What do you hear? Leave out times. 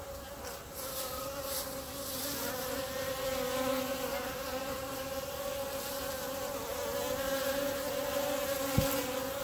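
Honeybees buzzing around a clump of workers balling a queen in the grass.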